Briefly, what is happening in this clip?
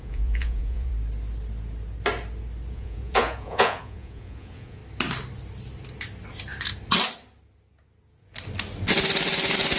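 Metal clinks and knocks of a clutch pressure plate and disc being worked off the flywheel.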